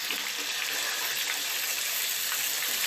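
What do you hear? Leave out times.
Thick round potato slices frying in hot oil in a pan.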